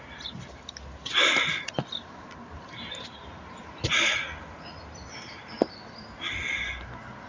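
Breathing close to the microphone: three slow breaths about two and a half seconds apart, with a few faint clicks between them.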